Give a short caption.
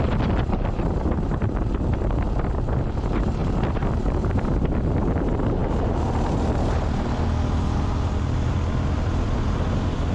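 Wind buffeting the microphone of a moving motorcycle, with the engine and road noise running steadily underneath.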